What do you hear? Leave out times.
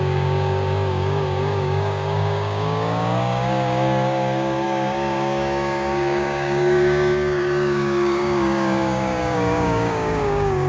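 Pulling vehicle's engine held at high revs under full load during a pull.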